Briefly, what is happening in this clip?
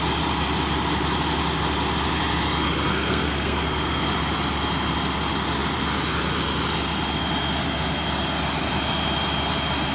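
Truck-mounted borehole drilling rig running steadily under load: a deep engine drone with a steady high hiss as compressed air blows muddy water up out of the hole around the drill pipe.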